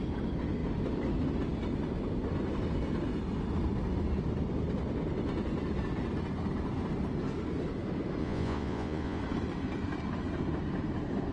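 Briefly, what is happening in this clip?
Freight cars of a mixed manifest train rolling past at close range: a steady, continuous rolling noise from the steel wheels on the rails, with irregular clacks as the wheels cross rail joints.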